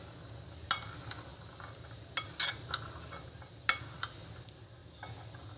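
A metal spoon stirring a mixture of boiled chickpeas and chopped vegetables in a ceramic bowl, clinking sharply against the bowl about seven times at irregular intervals, with soft scraping between and fewer clinks near the end.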